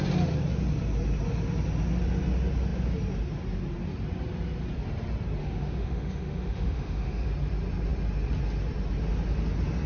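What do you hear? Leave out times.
VDL SB200 single-deck bus's diesel engine running under way, heard from inside the saloon.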